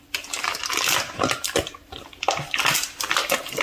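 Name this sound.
foil wrapper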